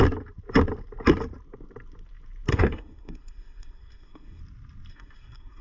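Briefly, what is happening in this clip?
Underwater sound of a diver going under: a loud rush of water and bubbles around the submerged camera.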